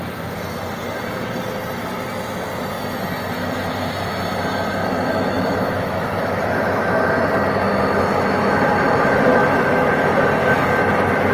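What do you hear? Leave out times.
GM GT22CW-2 diesel-electric locomotive, its two-stroke EMD 645 engine running under load as it pulls a passenger train away from a station.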